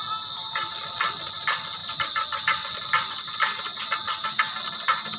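Dhak drum struck with sticks in an uneven, quick rhythm of sharp strokes, over a steady high ringing tone.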